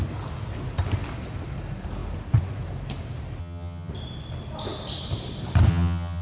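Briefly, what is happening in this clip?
Futsal ball being kicked and bouncing on a court inside a large covered hall: scattered sharp thuds that ring on in the hall.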